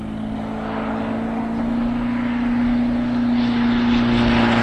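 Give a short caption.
Fournier RF5 motor glider's flat-four propeller engine growing steadily louder as the aircraft comes in low over the field.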